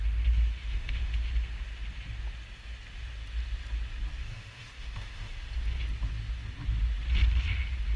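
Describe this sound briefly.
Wind buffeting a boat-mounted camera's microphone in uneven gusts.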